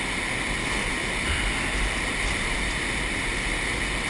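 Steady rushing of an underground stream flowing through a limestone cave.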